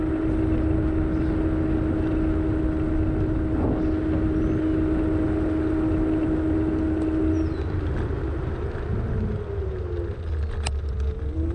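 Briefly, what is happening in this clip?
Vehicle travelling along a street at steady speed, with road and wind rumble and a steady whine.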